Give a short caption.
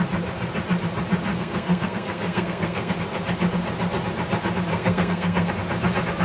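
Narrow-gauge steam locomotive hauling a freight train, working steam as it approaches.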